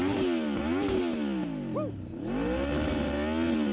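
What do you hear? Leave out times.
A 1995 Honda VFR750F's V4 engine with a Staintune exhaust, revved while standing: a few quick blips of the throttle.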